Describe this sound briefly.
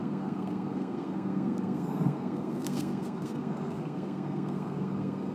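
Steady low background hum and noise, with a few faint clicks.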